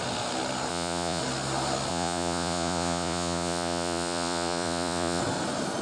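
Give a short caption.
Cessna Caravan floatplane's Pratt & Whitney PT6A turboprop running steadily as the plane taxis on the water, slowly fading.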